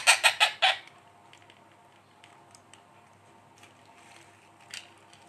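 Week-old Indian ringneck parakeet chick giving a rapid run of five harsh begging squawks right at the start, then a single fainter call near the end.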